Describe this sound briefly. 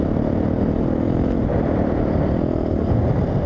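Dirt bike engine heard from on the bike itself, running under throttle over rough ground.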